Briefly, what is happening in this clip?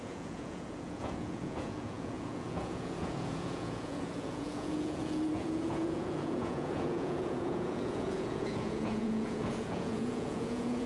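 Electric multiple-unit train pulling away past the platform, its motor whine rising in pitch as it speeds up, with wheels clacking over rail joints. The noise fades as the last cars go by.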